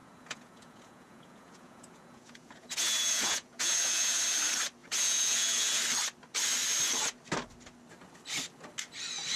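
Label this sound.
cordless drill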